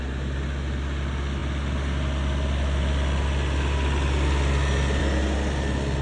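Small tractor's engine running as it drives past close by, a steady low engine note that grows louder to a peak about four and a half seconds in and then eases slightly.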